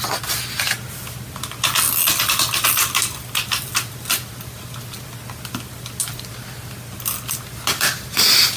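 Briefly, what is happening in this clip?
Paper crafting at a table: sheets of scrapbook paper handled and laid down.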